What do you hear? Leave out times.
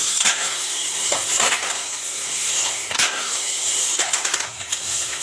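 Automatic rebar stirrup-bending machine, driven by a 1.5 hp single-phase electric motor, bending a steel bar into a triangular stirrup.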